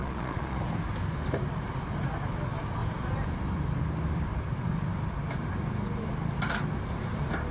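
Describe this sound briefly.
Steady low rumble of road traffic.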